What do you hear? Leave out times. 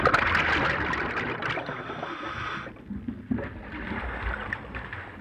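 Water sloshing and gurgling, with scattered clicks and pops.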